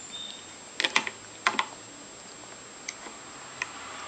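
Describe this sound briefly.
Toddler's fork knocking and clattering on a plastic high-chair tray.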